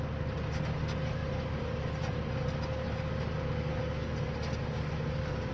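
Tractor diesel engine running steadily under load while pulling a reversible plough, heard from inside the cab, with a steady high whine over the engine drone.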